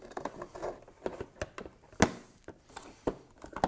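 Hard plastic parts being handled and pressed together: the auxiliary LED light housing fitted into its slot in a snowmobile's hood panel, with scattered clicks and taps and one sharp knock about two seconds in.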